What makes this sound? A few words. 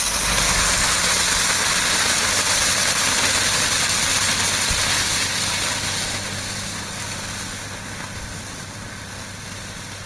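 tractor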